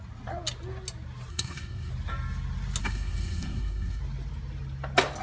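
Scattered light metallic clicks and ticks of an Allen key working the small clamp screw on a throttle-control cable at a Holley carburetor's linkage, with a sharper click about four and a half seconds in, over a low steady hum.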